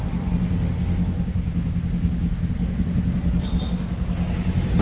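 Motor vehicle engine running with a steady low rumble.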